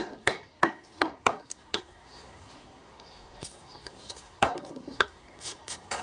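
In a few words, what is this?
chisel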